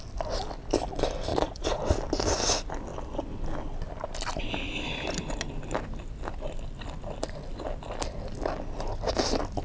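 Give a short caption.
Close-up eating: a person chewing big hand-fed mouthfuls of rice and buffalo meat curry, with irregular mouth clicks and smacks throughout.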